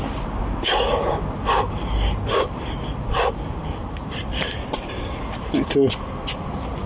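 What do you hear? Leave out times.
A man breathing hard from the exertion of nonstop burpees with press-ups.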